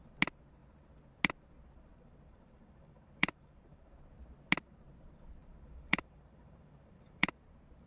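Computer mouse button clicking seven times, sharp single clicks spaced unevenly about one to one and a half seconds apart, the last two close together, over faint room hiss.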